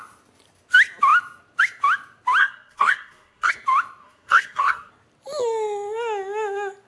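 A man imitating frog calls with his mouth: about a dozen short, sharp rising chirps, mostly in quick pairs, then, about five seconds in, a longer call with a wavering pitch.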